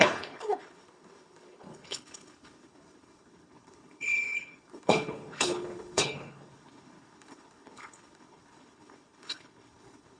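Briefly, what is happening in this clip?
Kitchenware being handled while soup is served.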